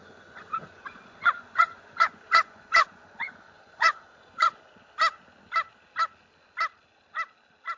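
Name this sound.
animal call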